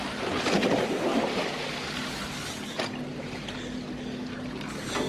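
Wind buffeting the microphone and sea water washing against a moored boat, over a steady low hum from the boat, with a few short clicks.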